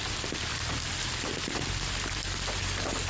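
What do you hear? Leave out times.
Waterfall water splashing steadily: an even hiss of falling water dotted with many small drips and splashes.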